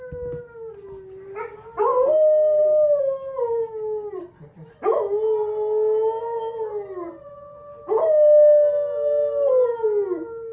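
A husky howling along with a wolf howling from the TV: long, loud howls that fall slowly in pitch, with a fresh howl starting abruptly about 1.5, 4.5 and 7.5 seconds in, and the two voices overlapping.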